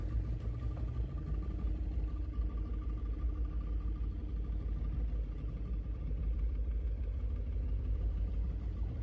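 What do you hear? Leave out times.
Outboard motor of a small fishing boat running under way, with wind and water rushing along the hull; it gets louder.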